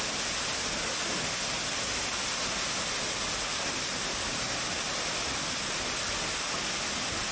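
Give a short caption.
Waterfall: a steady rush of water plunging into a shallow pool.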